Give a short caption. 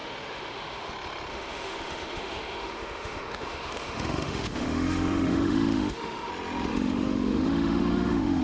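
Dirt bike engines revving up and down at low speed, the pitch rising and falling with each blip of the throttle.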